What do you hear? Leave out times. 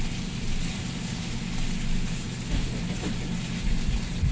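Bacon sizzling in a stainless steel frying pan: a steady crackling hiss.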